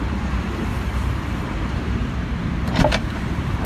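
Car door latch clicking: a quick run of three sharp clicks about three seconds in and one more click just before the end, as the rear door of a Sono Sion electric car is unlatched and swung open, over a steady low background hum.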